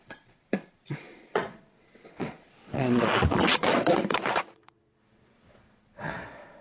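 A Samsung Galaxy Note 5 phone, heard through its own microphone, topping over while recording: a few light knocks, then about three seconds in a loud rattling clatter of knocks and scraping as it falls and lands face down, with a short muffled rustle near the end.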